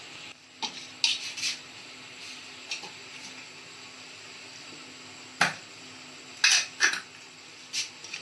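A steel spoon clinking and scraping against the inside of a metal cooking pot as spoonfuls of ghee are added to cooked mutton, a few separate knocks at first, then quick repeated scraping as the pot is stirred near the end. A steady low hiss runs underneath.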